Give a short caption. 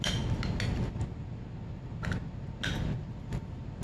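About a dozen irregular light clicks and knocks of a spoon scraping and tapping a plastic measuring cup as thick corn syrup is worked out of it.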